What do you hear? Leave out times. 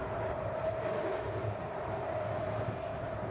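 Running noise of a Budd-built Miami Metrorail rapid transit car at a station platform, a steady hum and rumble.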